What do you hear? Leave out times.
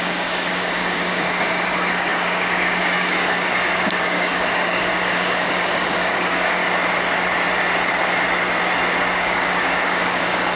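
A steady low hum over an even hiss, like a small running machine.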